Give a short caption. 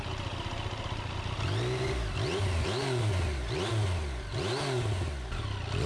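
Yamaha MT-09's 847 cc inline three-cylinder engine through its stock exhaust.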